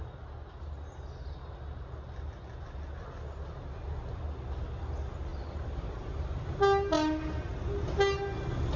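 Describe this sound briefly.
A loaded freight train hauled by two diesel locomotives passes close by: the engine rumble builds.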